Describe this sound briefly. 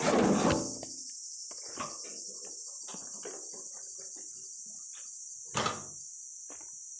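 Insects chirring steadily in a high, even band, with scattered knocks and thuds of a wooden log being handled.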